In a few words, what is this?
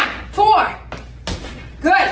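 punching bag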